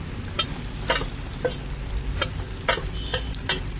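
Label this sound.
cooking fire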